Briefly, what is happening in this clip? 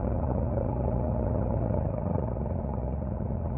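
Cessna F152's four-cylinder piston engine and propeller droning steadily, heard inside the small cabin as the plane rolls along the runway.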